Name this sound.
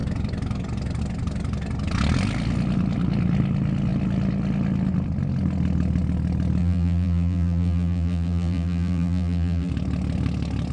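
boat engine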